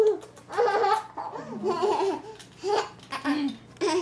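Baby laughing in a string of short, high-pitched bursts.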